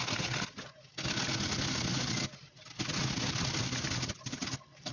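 An onion quarter being grated on the coarse side of a stainless steel box grater: three runs of rapid rasping strokes with short pauses between them, then a few single strokes near the end.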